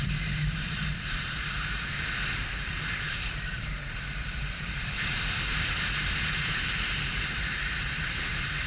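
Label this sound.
wind noise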